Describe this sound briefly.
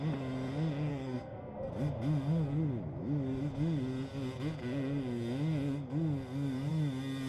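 Hillclimb dirt bike's engine revving hard on a steep climb, its pitch rising and falling constantly with the throttle.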